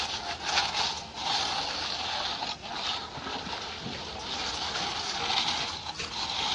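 A straightedge scraping back and forth across wet concrete, screeding the fresh pour level, in a run of rough strokes each about a second long. The strokes break off near the end.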